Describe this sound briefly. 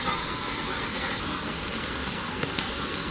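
Small quadcopter drone flying high overhead, a faint steady buzz with a thin high whine.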